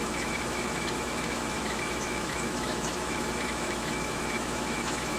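A large aquarium's filter and water circulation running steadily, with water trickling. Faint small ticks and a faint high whine come and go over it.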